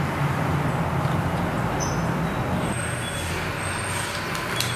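A steady low mechanical hum, like a motor running, with a few low humming tones that shift slightly about three seconds in.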